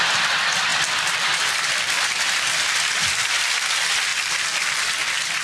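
Large theatre audience applauding and laughing at a punchline, a dense steady wash of clapping that eases slightly near the end.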